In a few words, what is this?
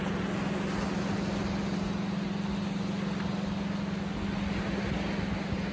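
ocean waves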